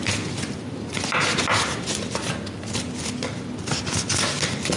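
A deck of fortune-telling cards being shuffled by hand: faint, irregular clicks and slaps as the cards hit one another.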